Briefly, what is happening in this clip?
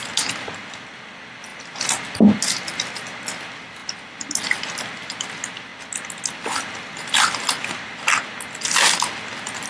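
Foil trading-card pack wrapper crinkling and rustling as it is handled and opened, along with cards being shuffled; irregular crackles.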